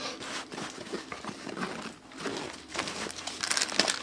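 Plastic packaging crinkling and a fabric bag rustling as hands dig sealed dressing packets out of a side pocket, in irregular bursts with a short lull about two seconds in.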